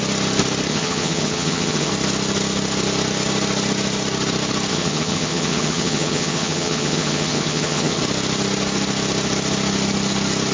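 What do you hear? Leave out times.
Small engine driving a high-pressure mist sprayer, running steadily, with a continuous hiss of water atomising from the boom nozzles.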